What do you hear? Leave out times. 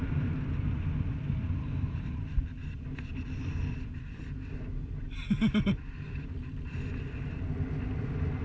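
Wind buffeting an action camera's microphone, a steady low rumble, mixed with the noise of a fat bike rolling over sand.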